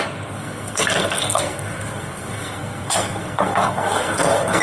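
Metal ladle stirring freshly added water into a thick lima-bean gravy in a pan: a few short scrapes and wet sloshes, with quiet stretches between.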